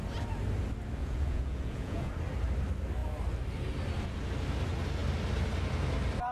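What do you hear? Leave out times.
Wind buffeting the microphone of a handheld camera outdoors.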